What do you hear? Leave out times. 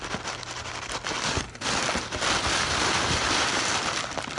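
Crinkling and rustling of a white package wrapping being handled and unwrapped by hand, in irregular bursts.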